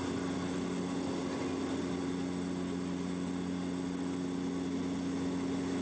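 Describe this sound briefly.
Airliner engines heard from inside the cabin during climb-out after takeoff: a steady, loud drone of rushing noise with a low, even hum of a few steady tones.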